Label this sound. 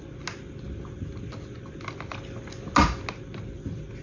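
screwdriver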